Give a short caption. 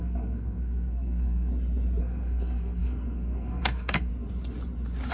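Plastic CD jewel cases being handled and turned over, with light rubbing and a few sharp plastic clicks.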